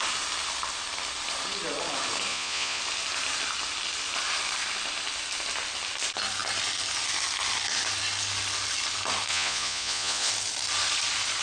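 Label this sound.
frying meat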